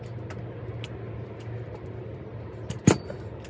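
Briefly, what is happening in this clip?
Scattered sharp clicks and light knocks of small handlebar parts (grips, shifters, bar ends) being handled and fitted on a mountain bike.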